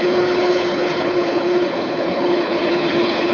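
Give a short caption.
Boeing 747-400 jet engines running steadily on the ground: a continuous drone with a thin high whine over it.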